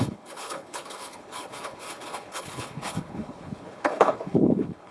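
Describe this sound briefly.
Hand work on a Chevrolet Silverado grille.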